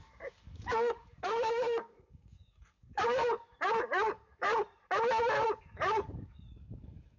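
Coonhound baying at a cat it is chasing: about ten loud, pitched bawls and barks, several of them drawn out, stopping about six and a half seconds in.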